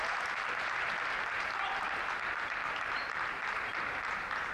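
Spectators in a large hall applauding, many hands clapping in a dense patter that slowly dies away.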